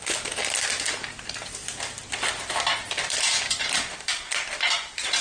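Foil snack pouch crinkling as pieces of dried beef jerky are shaken out and drop onto a stainless steel tray, a run of irregular light clicks and rustles.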